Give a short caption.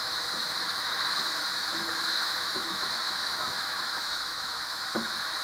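Flour-coated crab pieces deep-frying in a wok of hot oil: a steady sizzle and bubbling, with a few light clicks and knocks as they are turned.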